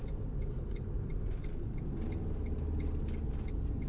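Camper van engine and road noise, a steady low rumble while driving, with a faint ticking about three times a second.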